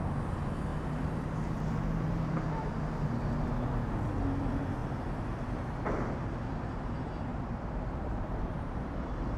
Soundscapes > Urban
A high-elevation daytime city ambience recorded from the 12th-floor balcony in Batumi. Features dense urban traffic with buses, scooters, and continuous car movement. Bright, energetic, modern city soundscape. If you’d like to support my work, you can get all my ambience recordings in one pack on a pay-what-you-want basis (starting from just $1). Your support helps me continue creating both free and commercial sound libraries! 🔹 What’s included?
balcony, Batumi, buses, cars, city, daytime, Georgia, noise, scooters, street, town, traffic, urban